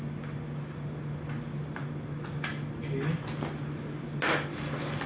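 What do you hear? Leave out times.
Plastic office-chair backrest frame and cardboard packaging being handled: scattered light clicks and rustles.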